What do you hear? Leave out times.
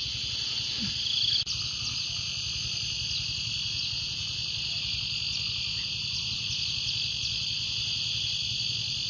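Steady insect chorus: a shrill, high, continuous buzz made of several tones layered together.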